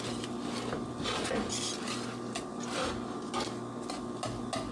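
Wire balloon whisk stirring thick mashed potatoes in a stainless steel saucepan, working milk in, its wires scraping and clicking against the pot's sides every second or so.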